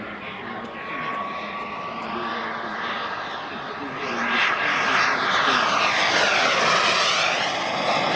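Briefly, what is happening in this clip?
Radio-controlled scale model jet's turbine whining and rushing as it makes repeated passes. The sound swells and fades with each pass.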